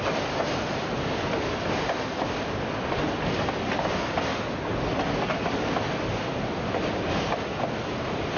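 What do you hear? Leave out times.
Freight train cars rolling past, steel wheels clacking over rail joints in a continuous rumble.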